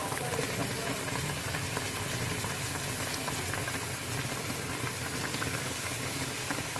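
Water boiling steadily in a kadhai (wok) to steam momos: a continuous bubbling hiss with scattered small pops.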